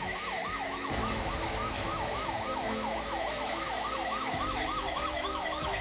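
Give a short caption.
Emergency vehicle sirens on a fast yelp.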